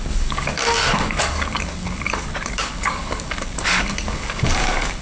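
A person chewing a grape gummy candy with its thin film backing still on: faint, soft chewing noises with a few small clicks.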